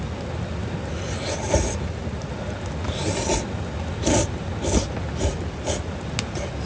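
A person slurping udon noodles: a run of short sucking hisses, the first two longer, then shorter ones about twice a second.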